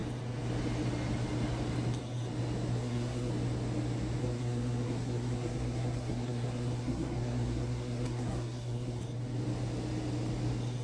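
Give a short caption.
Steady low mechanical hum with a constant drone that does not change, like the machinery of ventilation or electrical equipment.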